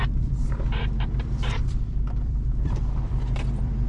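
Pickup truck engine idling, a steady low hum heard from inside the cab, with a few short, sharp sounds at irregular moments over it.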